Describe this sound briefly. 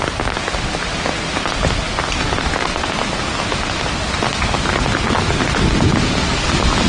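Steady rain falling, with many sharp individual drop hits. Now and then a low rumble of wind gusts on the microphone.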